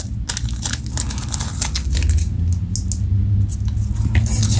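Crinkling and rustling of a small plastic bag of screws being opened and rummaged through, with scattered light clicks.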